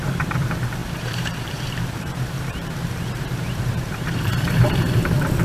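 Pond water sloshing and splashing as a hooked bass is played to the surface and grabbed by a wading angler, with scattered short clicks and splashes over a steady low rumble, growing louder near the end.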